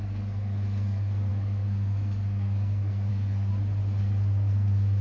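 Steady low electrical hum of glass-door display refrigerators, growing louder toward the end.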